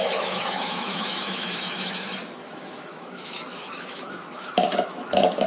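Water running from a tap into a bowl of cut broccoli, shut off about two and a half seconds in. A few short knocks follow near the end.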